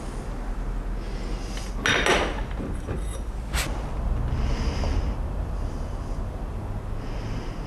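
Small plastic syringe drawing up paint thinners with a short sucking slurp about one and a half seconds in, then a click. A few soft hisses follow as the thinner is squeezed out onto a metal part.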